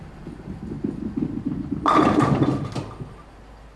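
Bowling ball rolling down a lane with a low rumble, then hitting the pins about two seconds in, a loud clatter that fades away near the end.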